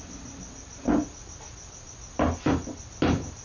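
Four short knocks on wood, one about half a second in and three close together near the end, as a glue bottle is set down and plywood box parts are handled on a wooden workbench. Crickets chirp steadily and faintly throughout.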